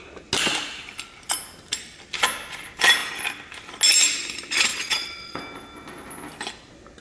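Metal clinks and clangs of a spanner wrench and flange nut being worked loose on an angle grinder's spindle to take off its diamond blade: a run of sharp knocks, some ringing briefly, dying away near the end.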